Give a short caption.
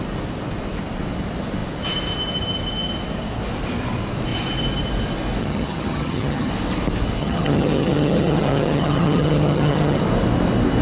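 Subway station ambience: a steady low rumble of trains and station machinery, with scattered clicks and knocks and a few brief high-pitched squeals.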